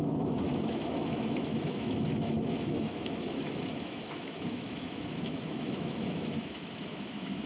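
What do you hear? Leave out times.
Steady rain falling on pavement and grass.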